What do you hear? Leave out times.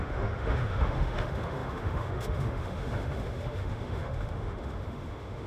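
Steady rush of riding noise from a moving electric scooter: wind buffeting the microphone and tyre rumble on the road.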